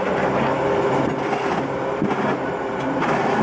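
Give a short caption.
Roller-type charcoal and coal ball press running, with the steady mechanical drone of its drive.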